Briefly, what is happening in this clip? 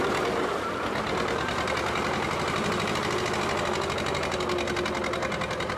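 Tractor engine running under load and revving, its pitch rising and falling.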